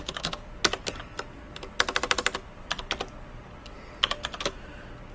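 Typing on a computer keyboard: short bursts of keystrokes separated by pauses, with a quick run of keys about one and a half seconds in.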